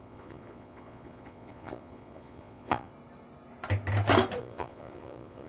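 Clicks and knocks of kitchenware on a hard countertop: a few single knocks, then a louder rattling clatter about three and a half seconds in, as the blender jar is lifted away and set down after pouring.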